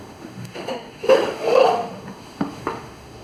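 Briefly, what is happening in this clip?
Metal spoon stirring a thick, creamy cake filling in a plastic tub, with irregular clicks and scrapes against the tub's sides.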